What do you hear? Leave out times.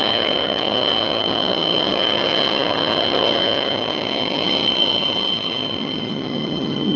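MiG-35's twin turbofan jet engines running, a steady high-pitched whine over a broad rush of noise.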